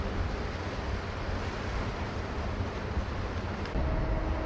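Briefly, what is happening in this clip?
Wind buffeting the microphone over rushing open river water.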